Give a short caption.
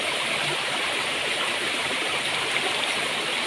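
Flowing water making a steady, even rush that does not change.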